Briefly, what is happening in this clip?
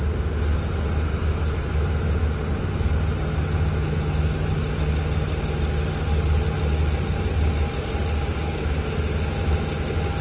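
Diesel engine of an SRT passenger train running steadily: an even low drone, with a faint higher tone that comes and goes.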